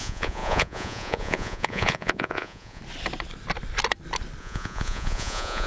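Handling noise from a rifle and shooting gear: a string of clicks, knocks and scrapes over a low wind rumble on the microphone.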